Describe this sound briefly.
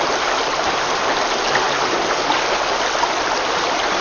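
Stream water rushing over rocks in a steady, even wash of sound with no changes.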